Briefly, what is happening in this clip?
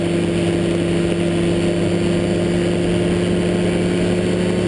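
Motorized hang glider trike's engine and propeller running at a steady cruise in flight, a loud, even drone mixed with rushing air.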